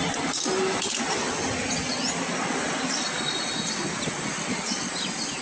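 Outdoor ambience: a steady hum of distant traffic with faint scattered bird chirps and a brief thin whistle near the middle. Two short hissing bursts about half a second in are the loudest sounds.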